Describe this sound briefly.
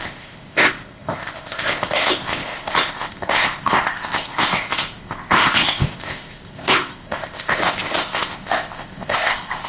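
Plastic shrink-wrap and cardboard of a sealed trading-card box crinkling and crackling as the box is unwrapped and opened by hand, in a quick, irregular run of crackles.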